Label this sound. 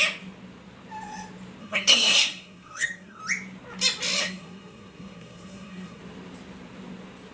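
parakeet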